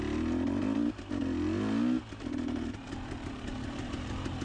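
Dirt bike engine revving up twice, each rise broken by a brief drop in power, then running more steadily, with scattered clicks over it.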